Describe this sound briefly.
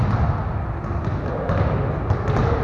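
Several basketballs dribbled on a hard gym floor: irregular, overlapping bounces, with background chatter of kids.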